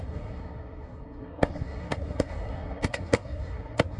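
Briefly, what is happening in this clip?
Kerala temple-festival fireworks (vedikkettu) going off: a dozen or so sharp bangs at irregular intervals over a continuous low rumble.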